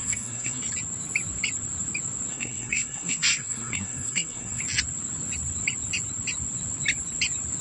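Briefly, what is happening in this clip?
Steady high-pitched insect drone, like crickets or cicadas, with many short, irregular chirps scattered throughout.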